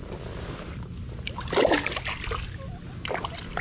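A small bass splashing into shallow water as it is released from the bank: one loud splash about two seconds in, followed by smaller sloshes. A steady high insect drone runs underneath.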